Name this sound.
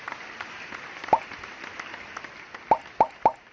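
sound effect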